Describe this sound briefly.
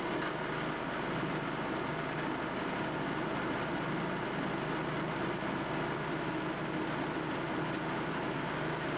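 Small petrol engine driving a rice-husk grinding mill, running steadily under load while husks are fed in and ground to fine bran.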